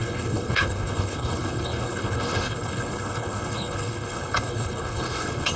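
A few sharp small clicks, the loudest about half a second in and two fainter ones near the end, as the outboard's water pump housing is handled and worked down over the driveshaft and impeller. A steady high-pitched whine sits underneath.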